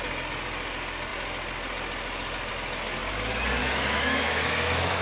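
Garbage truck's engine running as the truck moves off along the street. Its low engine hum grows louder about three seconds in.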